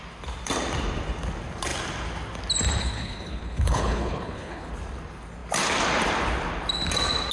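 Badminton rally: rackets striking the shuttlecock about once a second, with a few short sneaker squeaks on the court near the end.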